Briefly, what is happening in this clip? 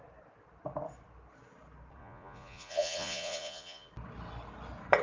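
Roasted chickpeas and grated coconut poured from a steel plate into a steel mixer-grinder jar.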